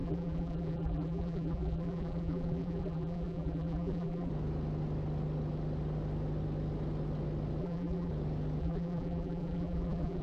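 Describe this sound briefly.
Hummel Ultracruiser light aircraft's engine and propeller running steadily in flight, one constant drone with no change in throttle.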